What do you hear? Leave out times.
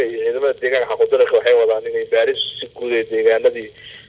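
Speech only: a person talking steadily, with no other sound standing out.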